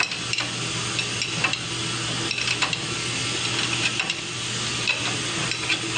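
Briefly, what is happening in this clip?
Frequent small irregular metallic clicks and scrapes from a wrench turning the nut of a bearing puller, drawing the needle bearing out of a Toyota 8-inch clamshell differential carrier. Under it runs a steady hiss and low hum.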